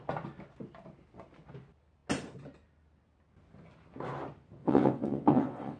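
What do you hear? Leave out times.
Plastic dump-valve assembly of a Fermzilla fermenter being unscrewed by hand from the vessel's neck: irregular rubbing and scraping of plastic on plastic.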